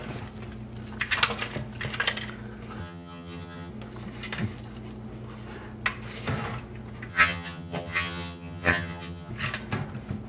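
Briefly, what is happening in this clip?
A dog eating from a plastic slow-feeder bowl: irregular clattering and clicking as the food and its muzzle knock against the bowl's ridges, over a steady low hum.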